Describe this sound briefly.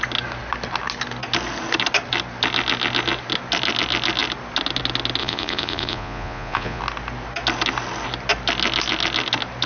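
A cat crunching dry, crunchy treats.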